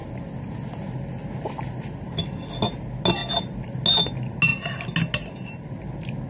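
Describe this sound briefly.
A metal spoon clinking against a ceramic bowl: a string of irregular sharp clinks, each with a short ring.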